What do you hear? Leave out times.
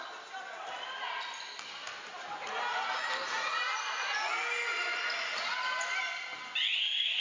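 A basketball being dribbled on a hardwood gym floor, with players' and onlookers' voices calling out in a large, echoing hall.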